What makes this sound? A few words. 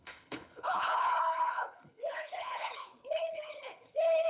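child yelling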